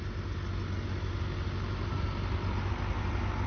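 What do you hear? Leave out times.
Vintage tractor engines running as tractors drive past one after another.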